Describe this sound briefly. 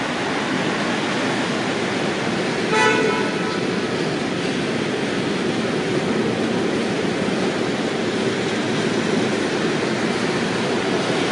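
Steady background hum of city traffic.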